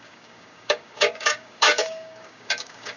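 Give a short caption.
Hand blind-rivet (pop rivet) gun squeezed stroke after stroke, setting rivets through a metal hinge leaf into an aluminium post: scattered metallic clicks with about four louder, sharp cracks as rivet stems snap off.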